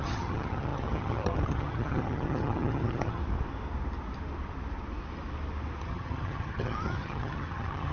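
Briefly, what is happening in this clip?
Urban street ambience.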